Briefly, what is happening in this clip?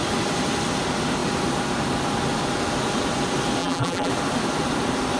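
Airbus A350-900's Rolls-Royce Trent XWB-84 turbofan engines running at taxi power as the airliner taxis: a steady jet rush with a constant high whine.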